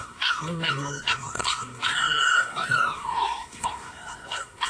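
Siberian husky puppies yipping and whining. Short high yips come first, then about two seconds in, longer drawn-out whines that slide down in pitch.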